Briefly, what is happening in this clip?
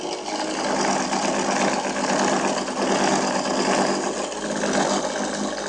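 Drill press spindle running fast with an end mill cutting plastic cutting-board material.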